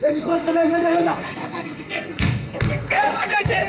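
Volleyball being struck twice by players' hands in a rally, two sharp hits about half a second apart a little past halfway, among shouting voices from players and spectators, including one long drawn-out call near the start.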